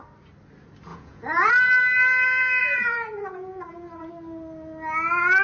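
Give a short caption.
Grey shorthaired cat yowling at a hand reaching toward it: three loud, long, drawn-out calls.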